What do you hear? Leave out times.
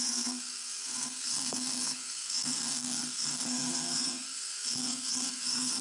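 Angle grinder with an abrasive disc grinding a steel hammer head: a high whine with a grinding hiss, the motor pitch dipping and recovering again and again as the disc bites into the metal.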